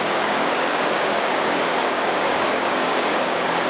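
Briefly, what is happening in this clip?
Steady, even hiss with a faint low hum from a running Haas VF-4 CNC vertical machining center.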